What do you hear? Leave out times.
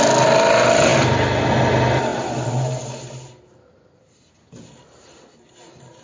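A wood lathe spinning a wooden bowl while a gouge cuts its inside: a loud, steady scraping hiss of the cut over the lathe's running.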